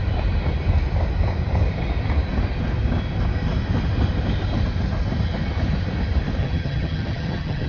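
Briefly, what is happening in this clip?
Freight cars of a Union Pacific manifest train rolling steadily past, a continuous rumble of steel wheels on the rails.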